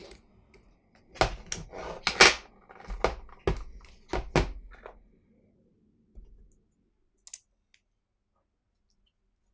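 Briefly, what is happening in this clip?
A run of sharp knocks and clicks.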